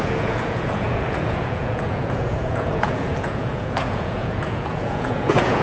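Table tennis rally: the ball clicking sharply off paddles and table in a series of ticks a second or so apart, the loudest about five seconds in, over steady background noise of the hall.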